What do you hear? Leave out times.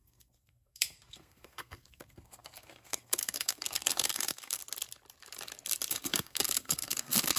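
Packaging of a trading-card hanger box being torn open by hand.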